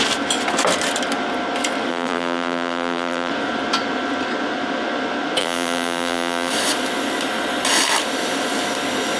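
TIG welding arc on stainless steel handrail tubing, hissing steadily from about five and a half seconds in, with a couple of brief louder bursts, over a steady electrical hum. A few sharp knocks come first as the torch and tube are handled.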